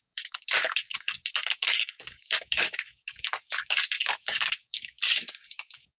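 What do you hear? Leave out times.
Magic.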